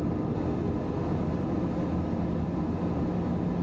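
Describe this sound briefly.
Steady cabin noise inside an Airbus A320-214 in flight: the rush of air around the fuselage with the low hum of its CFM56-5B turbofan engines.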